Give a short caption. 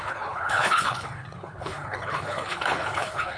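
Chickens clucking, with a handful of sharp knocks and clicks spread through.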